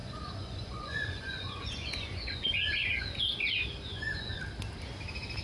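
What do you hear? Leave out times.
Several birds calling and chirping, with scattered bursts of quick high chirps.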